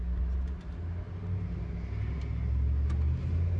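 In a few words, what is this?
computer cables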